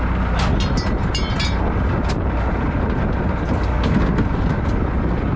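Fishing boat's engine running steadily with a low rumble, under a few sharp knocks and rattles from plastic fish totes being handled in the hold, clustered about half a second to two and a half seconds in and again about four seconds in.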